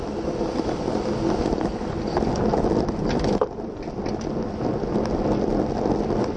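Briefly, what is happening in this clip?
Wind buffeting the microphone of a cyclist's action camera at race speed, with the steady rumble of road-bike tyres on pavement.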